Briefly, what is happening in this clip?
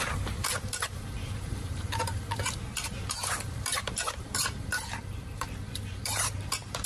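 Metal spatula scraping and clanking against a wok as noodles, beef and vegetables are stir-fried, with frequent irregular clicks over the sizzle of the frying.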